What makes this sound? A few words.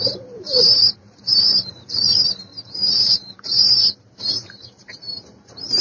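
pigeon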